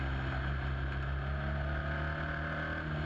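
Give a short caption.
Sports 2000 racing car's four-cylinder engine heard from the cockpit while racing at speed, running loud and steady at high revs.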